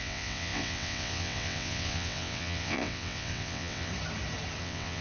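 Steady hiss of background noise with a low hum beneath it, and one short squeak about three seconds in.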